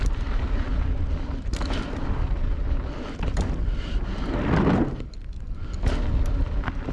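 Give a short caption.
Mountain bike descending a rough dirt and rock trail: heavy wind rumble on the camera microphone, with the tyres crunching over dirt and rocks and the bike rattling and knocking over bumps.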